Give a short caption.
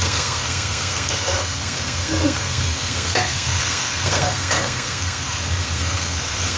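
Chopped cabbage and carrot sizzling as they are stir-fried in a stone-coated wok, with a stainless-steel ladle clinking and scraping against the pan at irregular moments.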